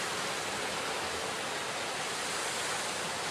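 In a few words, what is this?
ocean waves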